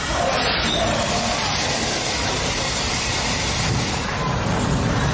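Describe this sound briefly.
Special-effects canyon on a theme-park tram ride.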